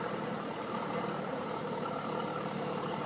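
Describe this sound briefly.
Diesel engine of a river hire cruiser running steadily at low speed, a constant low hum, as the boat moves past close by.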